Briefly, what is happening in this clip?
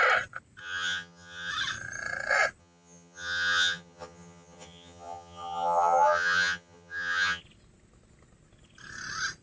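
Green pigeons (punai) calling.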